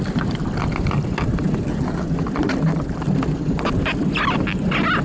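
Water splashing in short bursts as a hooked catfish thrashes at the surface beside an aluminum jon boat while being hauled up on a jug line, with scattered knocks and clicks of gear against the hull. The splashing comes in quicker clusters from about four seconds in, over a low wind rumble.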